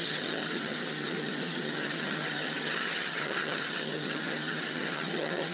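Pressure washer jet spraying water against a planter, a steady hiss.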